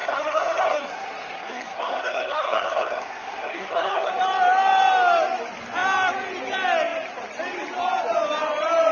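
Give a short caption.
Football stadium crowd chanting and singing together in celebration of a goal, in rising and falling sung phrases. Fans right by the microphone are shouting along.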